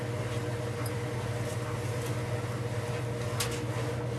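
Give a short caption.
Whirlpool Supreme belt-drive top-loading washer in its spin, the basket and agitator turning together, with a steady motor and drive hum.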